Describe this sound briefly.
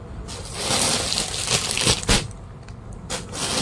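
Clear plastic garment bags around new shirts crinkling as they are handled, in two spells of crackling with a single sharp click between them.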